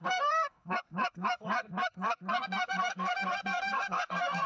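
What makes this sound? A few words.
goose call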